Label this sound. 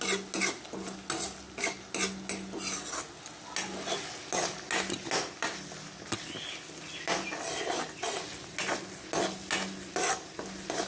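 stirring pan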